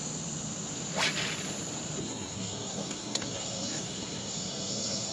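A fishing rod swishes through the air once, about a second in, over a steady high outdoor hiss, with a light click a couple of seconds later.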